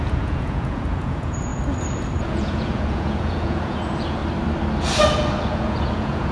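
Steady low rumble of distant city traffic, with one brief sharp sound about five seconds in.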